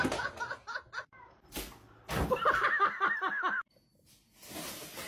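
People laughing, with a single sharp knock about one and a half seconds in, then a stretch of hiss near the end.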